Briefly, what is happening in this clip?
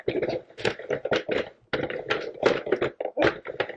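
Sentro circular knitting machine being hand-cranked on its panel setting, its plastic needles clicking in a rapid, uneven clatter as they knit cotton yarn, with a few brief breaks in the clatter.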